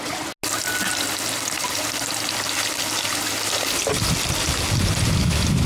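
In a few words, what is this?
frying food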